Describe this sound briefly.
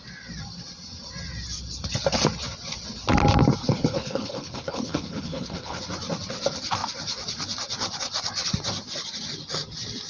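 Dry cement powder rubbed and sifted by hand in a plastic bowl.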